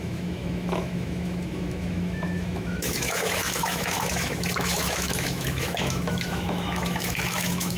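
Hands sloshing a plastic toy vehicle back and forth in a plastic basin of muddy water. Splashing starts about three seconds in and keeps going, irregular and choppy, over a low steady hum.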